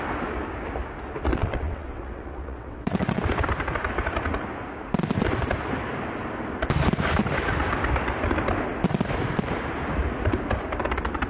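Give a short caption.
Aerial firework shells bursting in a steady barrage.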